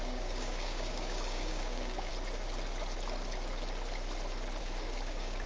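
Small forest waterfall falling onto stones in a shallow pool: a steady, even rush of running water. A deep low hum underneath cuts off suddenly near the end.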